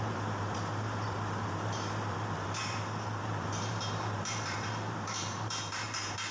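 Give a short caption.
Stick welding: the electrode's arc crackling and sizzling steadily over a constant low hum.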